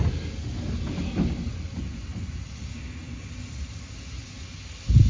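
Aerosol can of foaming oven cleaner spraying in a steady hiss. A brief low thump comes near the end.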